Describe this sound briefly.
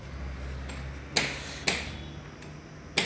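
Three sharp metallic knocks.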